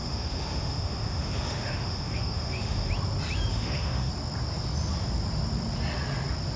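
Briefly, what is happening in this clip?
Insects chirring steadily over a low hum.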